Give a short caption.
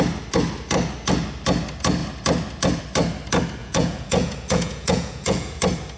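Hammer striking a pin punch to drive out the roll pin at the upper attach point of a Cessna 150 nose gear oleo strut.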